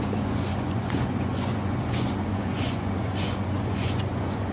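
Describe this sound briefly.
A nekojasuri cat-grooming file stroked through a cat's fur.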